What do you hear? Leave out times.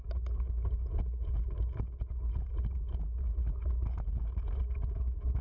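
Wind buffeting an action camera's microphone on a moving mountain bike, a steady low rumble, with scattered clicks and rattles as the bike runs over the rough dirt and rocks of the trail.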